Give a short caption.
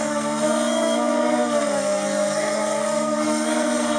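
Three propellers of a large 9 kg tricopter-style model UAV humming steadily in a low hover, with several tones whose pitch wavers up and down as the motors keep correcting. The wavering goes with a hover that has no stability.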